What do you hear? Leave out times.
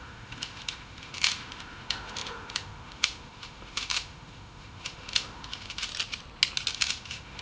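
Sections of a tent pole clicking and knocking together as the pole is folded up.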